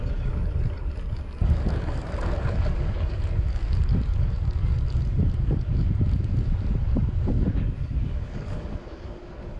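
Wind buffeting the microphone of a moving bicycle's camera, a heavy low rumble that eases near the end.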